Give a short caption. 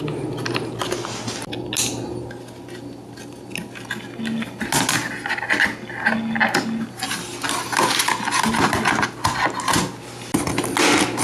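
Small clicks and taps of hands handling an mSATA SSD on a ZIF converter board and a netbook's flat-cable connector and parts.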